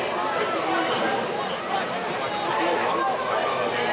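Indistinct chatter and calls from several people's voices, overlapping with no clear words.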